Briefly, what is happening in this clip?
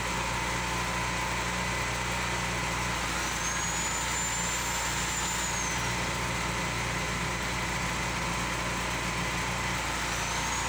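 Steady drone of an idling motor-vehicle engine, unchanging throughout, with a faint high whine that rises and falls a few times.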